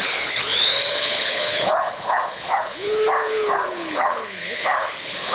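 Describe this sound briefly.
Nequare stick vacuum cleaner switched on, its motor spinning up with a rising whine and settling into a steady high whine.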